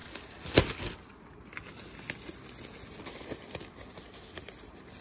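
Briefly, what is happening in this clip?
Speaker-kit accessory packaging being opened and handled by hand: rustling and crinkling with a few sharp clicks and knocks.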